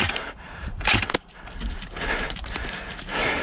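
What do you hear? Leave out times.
Footsteps and rustling over dry grass and wood chips, broken by a few sharp cracks.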